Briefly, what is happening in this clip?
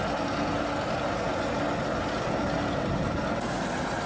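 Tractor engine working steadily as it drives a single-wheel rotary ditcher, its spinning cutter wheel churning through the ditch bank and flinging out soil and grass in a continuous mechanical din.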